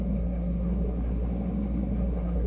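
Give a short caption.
Genesis G70's twin-turbo 3.3-litre V6 idling steadily through an Ark Performance cat-back exhaust after a cold start, with a deep, even exhaust note.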